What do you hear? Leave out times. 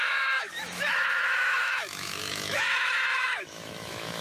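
Excited high-pitched yelling and cheering.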